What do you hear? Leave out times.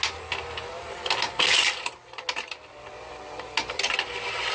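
Battery-powered plastic children's slide-track toy running.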